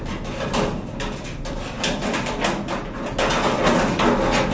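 A metal hinge bracket being handled and fitted against the steel frame of a storage cabinet: a quick run of clinks, taps and scrapes of metal on metal, busier and louder over the second half.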